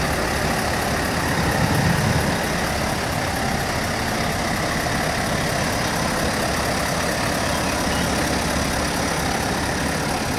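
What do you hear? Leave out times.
Lorry engines running amid steady traffic noise.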